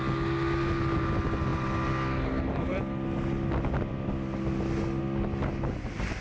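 Small open fishing boat's motor running steadily at speed, with the hull knocking through choppy waves and wind on the microphone. The motor's steady tone fades away near the end.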